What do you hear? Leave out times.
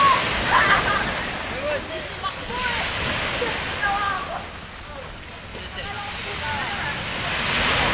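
Several people shouting and calling out in short, wordless cries, over the steady wash of small waves breaking on the shore.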